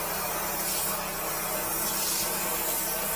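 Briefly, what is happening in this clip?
High-pressure sewer jetter at work: a steady spray hiss of water driven through the hose and jetting nozzle in the drain line, over the steady hum of the 13-horsepower jetter engine.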